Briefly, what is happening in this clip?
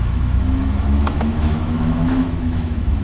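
Computer mouse clicking.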